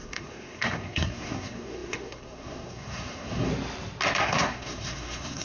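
Scattered sharp clicks and taps of small tools and phone parts being handled on a repair bench, with a quick run of louder clicks about four seconds in.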